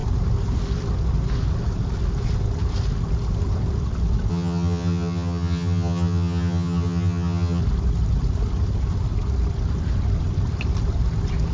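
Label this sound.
wind and water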